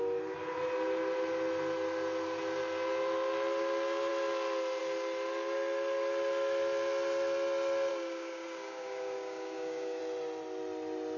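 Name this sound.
steam whistle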